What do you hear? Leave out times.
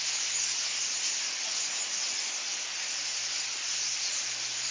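A large flock of small birds in the trees all calling at once: a dense, steady, high-pitched chatter of countless overlapping calls.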